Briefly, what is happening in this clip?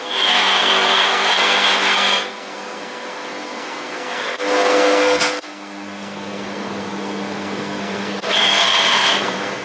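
Bench polisher motor running with its buffing mop spinning, and a stainless steel motorcycle silencer pressed against the mop in stretches of loud rubbing.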